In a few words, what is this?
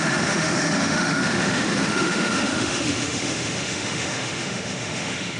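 passenger train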